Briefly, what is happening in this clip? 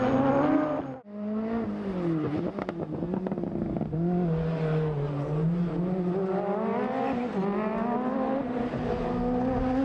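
Peugeot 205 T16 Group B rally car's turbocharged four-cylinder engine revving hard and changing gear, pitch repeatedly climbing and dropping.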